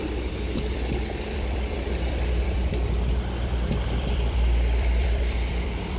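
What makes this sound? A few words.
diesel locomotive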